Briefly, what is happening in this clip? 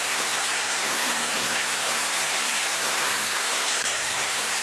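Steady rain falling on leafy foliage, an even hiss throughout.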